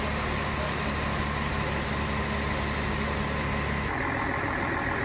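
Fire truck engine running steadily with a low hum while its aerial ladder platform is in use. The hum changes abruptly about three and a half seconds in.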